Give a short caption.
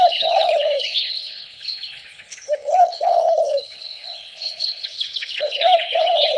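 Birdsong.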